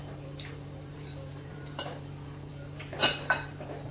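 Metal forks clinking against porcelain plates as food is picked up: a few scattered clinks, the sharpest two close together about three seconds in, over a steady low hum.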